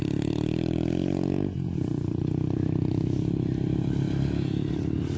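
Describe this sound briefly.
Small motorcycle engine running under load as the bike hauls a rack of round straw bales over rough rice stubble.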